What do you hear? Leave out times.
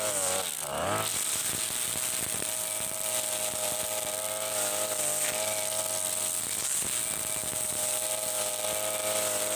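Mitsubishi TB43 two-stroke brush cutter running at high revs while cutting grass with its spinning line head.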